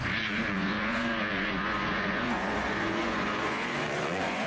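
Motocross dirt bike engines running hard, their pitch rising and falling over and over as the riders work the throttle on the track.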